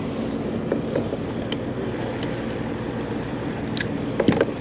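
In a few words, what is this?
motor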